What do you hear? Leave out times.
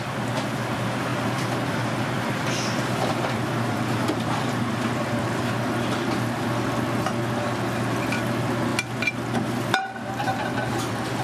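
Grilled steaks sizzling and crackling over open gas flames and in a sauté pan, over a steady low hum.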